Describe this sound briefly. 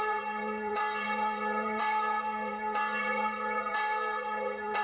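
A single bronze church bell, cast in 2006 by Rudolf Perner of Passau with strike note A-flat, swinging and ringing.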